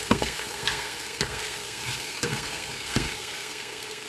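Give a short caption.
Ground beef and diced potatoes sizzling in a pot, frying in the meat's own fat with no oil added, with a steady hiss. A spoon stirring them scrapes and knocks against the pot at irregular moments.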